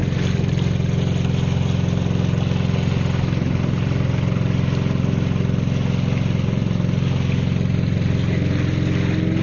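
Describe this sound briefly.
Boat engine running steadily under way, a constant drone that does not change in pitch or level.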